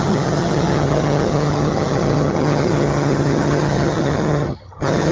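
Hot air balloon's propane burner firing, a loud steady roar that cuts off sharply about four and a half seconds in and fires again a moment later.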